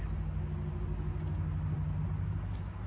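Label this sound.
engine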